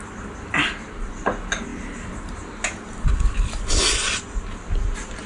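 Close-up eating sounds: a few light clicks of a spoon scooping rice, then a bite of a seaweed-wrapped piece of soy-marinated salmon with a short, louder wet smack a little past the middle, followed by chewing.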